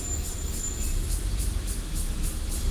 Ln., Rixin St., Shulin Dist., New Taipei City - Cicada sounds
Cicada sounds, Traffic Sound, Hot weather
Sony PCM D50+ Soundman OKM II
Shulin District, New Taipei City, Taiwan, July 2012